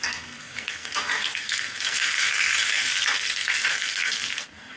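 Chana dal, peanuts, garlic, ginger, curry leaves and dried red chilli frying in a little oil in a small steel tadka pan, stirred with a steel spoon. A few scrapes and taps come first, then about a second in a steady sizzle takes over and cuts off suddenly near the end.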